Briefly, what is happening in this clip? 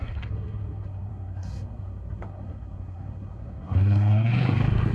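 Can-Am Outlander XMR 650 ATV's V-twin engine running steadily at low speed.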